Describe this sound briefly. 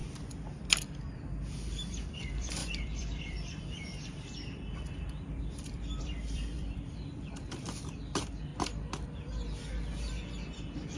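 Scattered light clicks and ticks of calcium nitrate granules being tipped into a small steel bowl on a pocket scale, with small birds chirping faintly over a low steady background rumble.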